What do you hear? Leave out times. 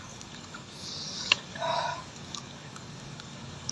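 Eating sounds: metal spoons clinking and scraping on clay plates, in many short sharp clicks, with chewing.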